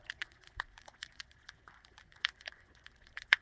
Bayfront Park, Longboat Key, Florida, USA - Bayfront Park
Underwater hydrophone recording of pistol shrimp and soniferous fish off dock in Bayfront Park.